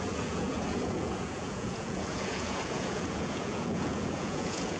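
Wind rushing over the microphone at the seashore, with small sea waves washing in a steady rush; no distinct tones.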